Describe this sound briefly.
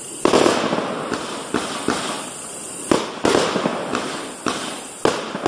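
Perfetto 144-shot fireworks cake with straight-firing 25 mm tubes shooting off one shot after another, each a sharp bang that trails off.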